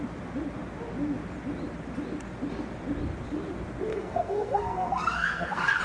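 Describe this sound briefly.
Chimpanzee pant-hoot.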